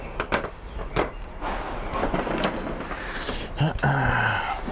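Handling sounds: several sharp knocks and clicks as a ceramic plate and a tablet are set down on a wooden table, over a steady background hiss, with a brief voiced hum near the end.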